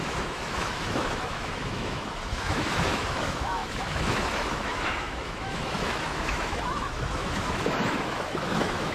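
Sea waves breaking and washing on a beach, swelling and easing every second or two, with wind buffeting the microphone.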